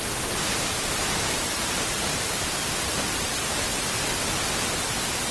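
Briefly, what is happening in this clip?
Loud, steady static hiss, even across the whole range and strongest in the highs.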